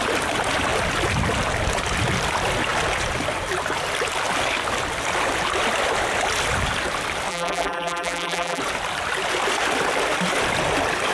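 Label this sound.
waves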